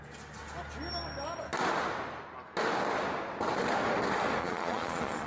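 Gunfire in a shootout between robbers and police, heard from across the street through a phone microphone: sudden loud bangs, the first about two seconds in, then more about a second apart, each leaving a long echoing tail.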